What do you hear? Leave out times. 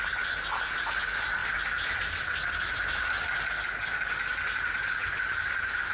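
Heron nestlings keeping up a continuous rapid ticking chatter at one steady pitch.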